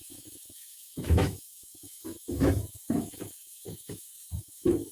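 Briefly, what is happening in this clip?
Sawi greens and tempe simmering in a little liquid in an aluminium wok, with faint, irregular bubbling and popping.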